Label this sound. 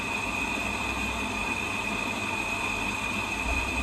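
washing machine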